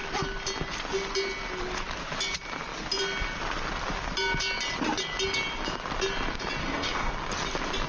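Heavy rain falling, a steady dense hiss with constant tapping and pattering. Short pitched tones recur about once a second over the rain.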